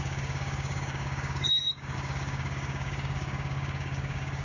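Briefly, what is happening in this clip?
Wood-Mizer LX55 portable band sawmill running, its engine giving a steady hum.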